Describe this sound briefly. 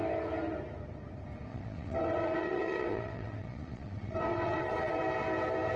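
A Norfolk Southern diesel freight locomotive's air horn sounds long, short, long as the train approaches.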